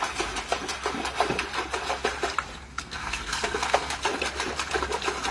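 Water splashing as a small dog paddles in an inflatable backyard pool, a quick, irregular run of splashes.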